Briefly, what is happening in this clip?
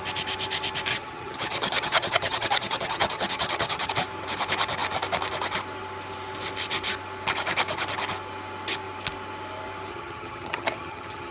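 Hand nail file rasping quickly back and forth over a hard acrylic dip-powder nail, in several bursts of rapid scratchy strokes; the scratchy sound is the sign of set acrylic.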